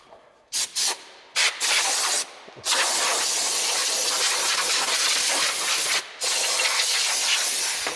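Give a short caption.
Compressed-air blow gun hissing: a few short blasts.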